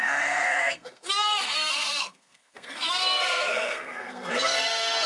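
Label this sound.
sheep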